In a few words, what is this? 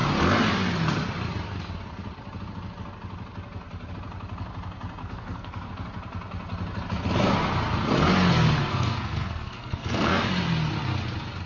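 motorcycle engine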